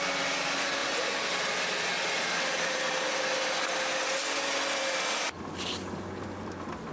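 Mercedes-Benz W210 E320 engine idling, heard from outside the car as a steady hum with hiss. About five seconds in it cuts abruptly to a quieter, lower drone inside the cabin as the car is driven.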